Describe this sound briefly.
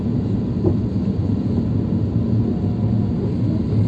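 Steady low rumble of a passenger train coach running slowly, heard from inside the coach.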